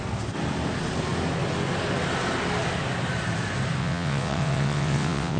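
Steady rumble of road traffic, with an even background hiss and no distinct events.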